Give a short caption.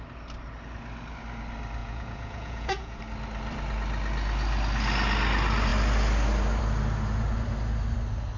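Engines of lorries and cars idling in a slow-moving queue, a steady low hum.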